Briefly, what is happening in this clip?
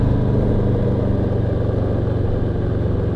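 Honda VFR800X Crossrunner's V4 engine heard from the bike while riding.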